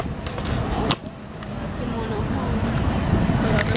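Skateboard wheels rolling over stone paving slabs, a continuous gritty rumble, with a sharp clack about a second in, after which the rumble drops briefly and builds again.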